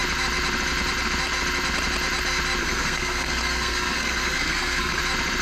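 Miniscribe 3425 20 MB MFM hard drive running, its spindle motor giving a loud steady whine while the stepper-motor head actuator chatters in rapid seeks across the platters during a disk test.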